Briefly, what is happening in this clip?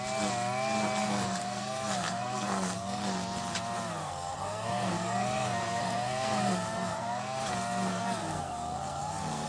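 Mitsubishi TL33 two-stroke brush cutter running hard, its spiked nylon line whirring through grass.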